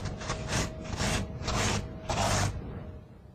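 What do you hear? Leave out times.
Pen strokes scratching across a large sheet of paper as lines are drawn.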